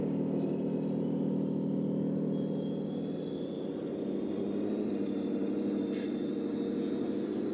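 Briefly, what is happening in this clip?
Simulated diesel truck engine sounds from the sound modules of scale RC trucks, running steadily over the hum of a busy hall.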